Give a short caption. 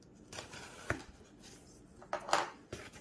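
Cardboard box being unpacked: crumpled kraft packing paper rustling and crinkling in irregular handfuls, with a few sharp knocks of cardboard flaps.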